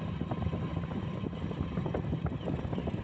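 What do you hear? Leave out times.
Motorcycle engine running steadily while riding, with road and wind noise rushing over the microphone.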